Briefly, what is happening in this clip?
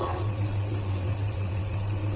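Cooking at a gas stove with stainless steel pots: a steady hiss over a low hum.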